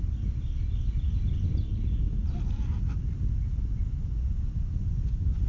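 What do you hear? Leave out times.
Wind buffeting the microphone.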